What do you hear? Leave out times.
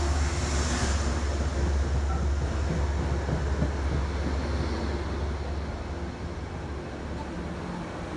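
Metro-North GE P32AC-DM diesel locomotive running close by at low speed.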